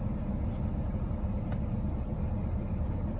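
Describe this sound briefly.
Steady low background rumble.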